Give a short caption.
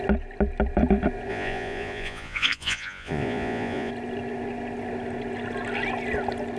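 Muffled sound heard underwater in a swimming pool: a steady machine hum made of a few fixed tones, carried through the water. Scattered knocks and bubbling come through it.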